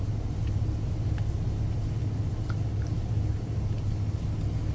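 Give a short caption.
A ship's machinery running with a steady low hum.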